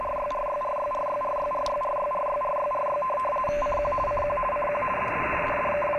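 Shortwave RTTY signal coming through a Nooelec V5 RTL-SDR receiver: two tones, a lower and a higher one, keying back and forth over a bed of receiver hiss. From about three and a half seconds in, the tones break up into rapid keying.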